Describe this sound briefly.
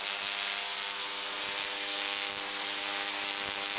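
Homemade spark-gap Tesla coil running, its spark gap firing and streamers crackling off the top terminal: a continuous harsh buzz over a hum of several steady, evenly spaced tones.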